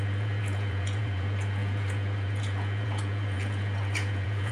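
Scattered faint clicks and small wet sounds of eating with the hands, from mixing rice and noodles and chewing, with one sharper click about four seconds in. A steady low electrical hum sits under everything.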